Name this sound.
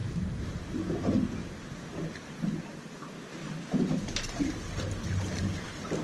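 wind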